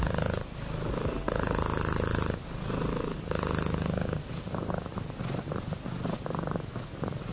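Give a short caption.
Kitten purring faintly.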